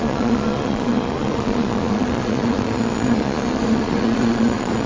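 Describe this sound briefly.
Shinkansen bullet train running in along the platform and slowing to a stop, a steady rushing of the passing cars under a constant low hum.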